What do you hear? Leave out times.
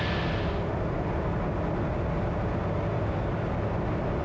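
Steady drone of a Comco Ikarus C42C ultralight's engine and propeller in level cruise, heard from inside the cabin.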